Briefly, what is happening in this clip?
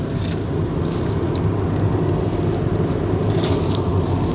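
Steady low rumble of engine and tyre noise heard inside a moving vehicle, with a few faint light ticks.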